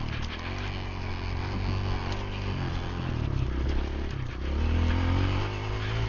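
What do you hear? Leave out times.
Kawasaki KLX140 dirt bike's small single-cylinder four-stroke engine being ridden.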